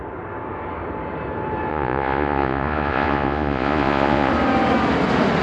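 Boeing 787-8 airliner's Rolls-Royce Trent 1000 turbofans at take-off thrust as it climbs out overhead: a loud jet noise that keeps growing, with a fan whine that slowly falls in pitch as the plane passes.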